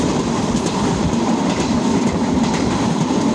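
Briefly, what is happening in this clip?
Moving passenger train heard from on board: a steady, loud rumble of the coach running along the track, with the wheels clicking over rail joints now and then.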